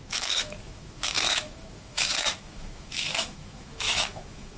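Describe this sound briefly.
A wooden pencil being twisted in a handheld sharpener.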